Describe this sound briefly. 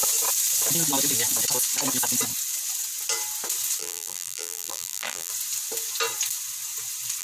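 Chopped garlic and onion sizzling in hot oil in a wok, stirred with a wooden spatula that scrapes and knocks against the pan.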